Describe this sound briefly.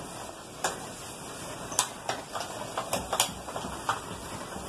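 A cloth duster wiping a whiteboard: faint rubbing swipes with scattered light knocks and ticks.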